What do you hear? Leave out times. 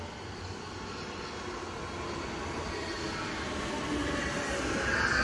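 Oslo Metro MX3000 train arriving at an underground platform from the tunnel, its rumble growing steadily louder.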